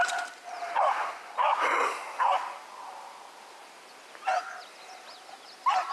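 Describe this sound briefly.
Hunting hound barking in short calls while on a rabbit hunt.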